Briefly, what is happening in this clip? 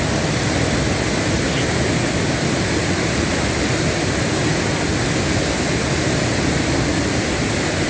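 Floodwater of a flash flood rushing in a swollen mountain stream, a steady, loud, unbroken rush of water.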